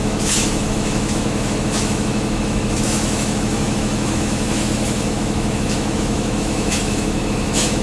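Bucket truck's engine running steadily, with a few short, sharp knocks, the loudest about half a second in and again near the end.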